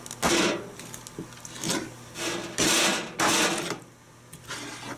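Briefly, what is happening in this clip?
Large kitchen knife chopping through a raw whole chicken.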